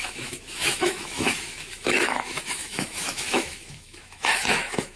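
A clear plastic bag crinkling and rustling as hands squeeze and handle it, in a run of irregular crackles.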